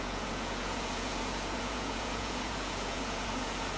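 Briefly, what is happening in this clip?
Hot air rework station blowing steadily, an even hiss of air and fan noise, while it heats two small surface-mount resistors to reflow their solder.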